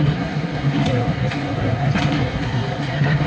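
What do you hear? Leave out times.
Miele PT 5136 tumble dryer running.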